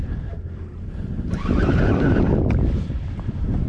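Wind buffeting the microphone: a dense low rumble that dips about a second in and then comes back fuller for a second or so.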